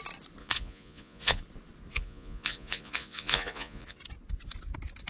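Dry split kindling being handled and stacked, pieces of wood knocking and cracking against each other in a run of sharp, irregular clicks, busiest a little past the middle.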